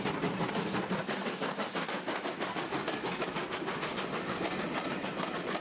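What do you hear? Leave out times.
BR Standard Class 2MT 2-6-0 steam locomotive 78018 pulling away with a train of coaches.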